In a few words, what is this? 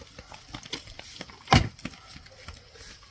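rock breaking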